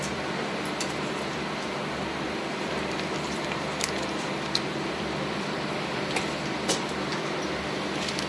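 Steady low mechanical hum of a ventilation fan, with a few faint, sharp clicks spread through.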